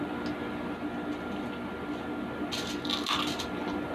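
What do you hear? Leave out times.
Fingers picking at grilled tilapia on aluminium foil.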